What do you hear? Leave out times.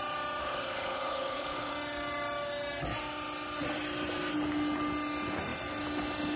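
Hydraulic power unit of a vertical clothes baler humming steadily.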